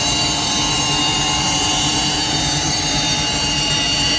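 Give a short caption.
Two-spindle CNC copy shaper running, its spinning cutters shaping wooden parts over a steady motor hum.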